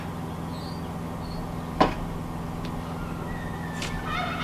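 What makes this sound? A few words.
stovepipe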